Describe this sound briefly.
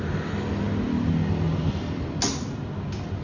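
Steady low background noise.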